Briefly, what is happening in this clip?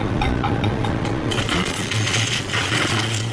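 Stick-welding arc on a preheated aluminium bracket.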